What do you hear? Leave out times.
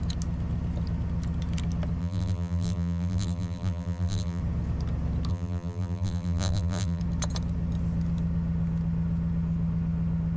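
Vehicle engine idling steadily, with light metallic clinks and jingles as the steel anti-rattle U-bolt clamp, its plate, nut and locking lever are handled and fitted at the hitch receiver.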